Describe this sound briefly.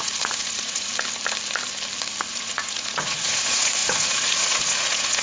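Sliced shallots and garlic sizzling in hot oil in a stainless steel pot. The sizzle starts suddenly as the shallots hit the oil, and scattered clicks and scrapes come from a wooden spatula stirring against the pot.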